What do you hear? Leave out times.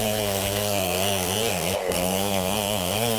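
STIHL 070 two-stroke chainsaw running at full throttle under load, ripping lengthwise through a coconut trunk. The engine note holds steady, wavering slightly in pitch as the chain bites.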